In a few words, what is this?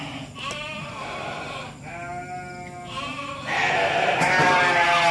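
sheep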